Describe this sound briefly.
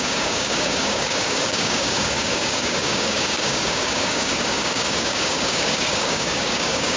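Fast mountain river flowing over rocks, a loud, steady rush of water.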